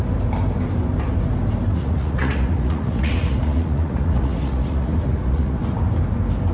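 Cloth wiping and rubbing on an electric scooter's deck, with a few short scrapes, two of them louder around the middle, over a steady low hum.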